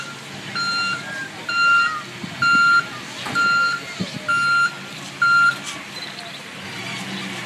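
Van's reversing alarm beeping about once a second, a high steady tone, stopping a little under six seconds in. The van's engine runs underneath and grows slightly louder near the end as the van pulls away.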